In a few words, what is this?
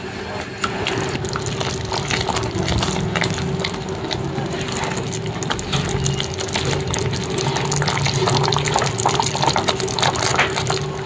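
simmering gravy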